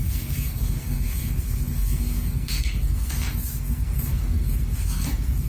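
Long acrylic fingernails scratching through short hair on a man's scalp: a soft, dry scratching, with a few sharper strokes from about two and a half seconds in. A steady low hum runs underneath.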